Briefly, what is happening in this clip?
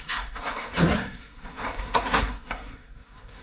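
Scattered scuffs, scrapes and knocks of a caver's clothing and boots against the rock as he squeezes up through a tight crevice.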